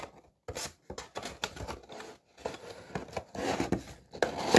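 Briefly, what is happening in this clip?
A cardboard box of 2020 Panini Phoenix football cards being torn open along its perforated lid.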